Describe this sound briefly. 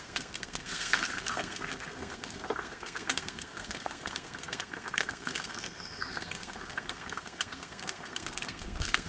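Cooking over a wood fire.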